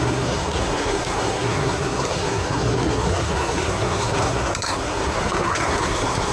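Shallow creek water running and trickling over rocks, a steady rush, with one brief click about four and a half seconds in.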